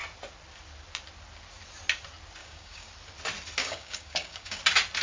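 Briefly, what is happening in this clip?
Metal clicks, knocks and clatter of a hard drive caddy and ribbon cable being handled and fitted into a Macintosh SE's metal chassis. The knocks are irregular.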